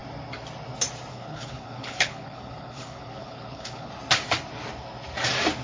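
Low, steady hum of a running open-bench PC with a few faint scattered clicks, two close together about four seconds in, then a short rustle of handling near the end.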